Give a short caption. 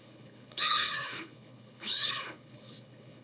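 Young grey kitten meowing.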